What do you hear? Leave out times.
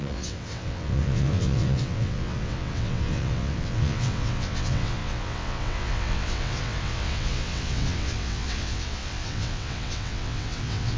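Thunderstorm: heavy rain hissing steadily, with rolling thunder rumbling low and long.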